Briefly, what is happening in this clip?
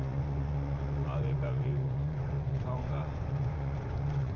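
Truck engine running steadily while driving, heard from inside the cab as a loud low drone.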